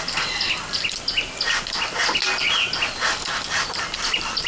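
Birds chirping in short repeated calls, with light clicks of hand-eating from steel plates and one sharper clink about two and a half seconds in.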